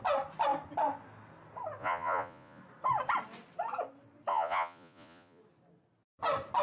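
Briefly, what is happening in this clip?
A sequence of animal calls.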